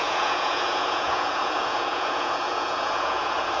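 Steady background hiss with no distinct events, the same noise that lies under the narration.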